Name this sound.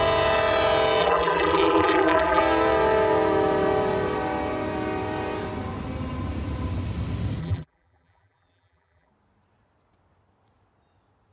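train horn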